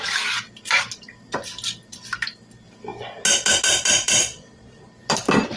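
A metal spoon clinking and scraping against the crock of a slow cooker as rice and liquid are stirred. A quick run of sharp clinks comes a little after halfway, and another knock comes near the end.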